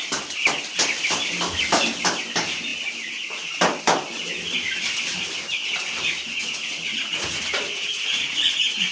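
A flock of young chicks peeping continuously, a dense high chatter of many birds at once, with scattered short clicks and knocks among them. The sound cuts off abruptly near the end.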